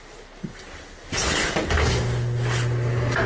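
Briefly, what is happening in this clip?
A few switch clicks and knocks.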